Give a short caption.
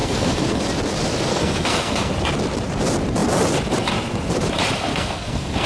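Storm-force wind buffeting the microphone: a loud, continuous low rumble.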